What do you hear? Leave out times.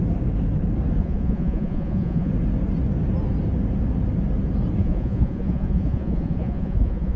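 Airbus A319 cabin noise during landing.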